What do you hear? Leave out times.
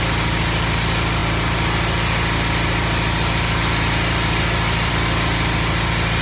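Engine running steadily at a constant speed, with the hiss of a high-pressure water jet blasting roof tiles.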